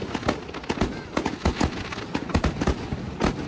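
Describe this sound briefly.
Aerial fireworks display.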